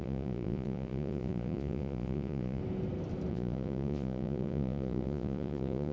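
Steady cabin noise of an Airbus A320-232 taxiing, heard from inside the cabin: the hum of its IAE V2500 engines at low taxi power, with a steady tone over it.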